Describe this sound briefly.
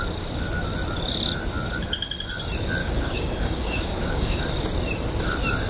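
Crickets chirping: a steady high trill with scattered shorter chirps at lower pitches.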